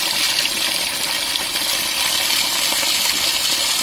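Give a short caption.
A thin stream of water pouring off a rock ledge and splashing steadily onto stones below.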